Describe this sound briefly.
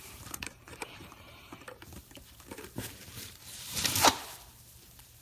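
Handling noises of Striyker F1 sunglasses pressed flat against a workbench.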